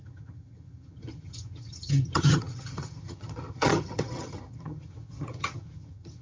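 Clear plastic clamshell container of grapes being handled, snapped shut and knocked on the counter. A cluster of crackling clatters about two seconds in is the loudest, another knock comes about three and a half seconds in, and there are a few lighter clicks after.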